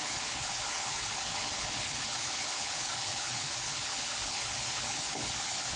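Potato sticks for french fries deep-frying in hot oil, a steady sizzle.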